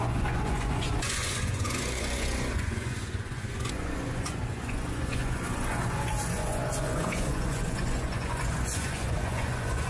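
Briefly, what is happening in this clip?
Busy street background: a steady low rumble of traffic, with faint voices and a few scattered clicks.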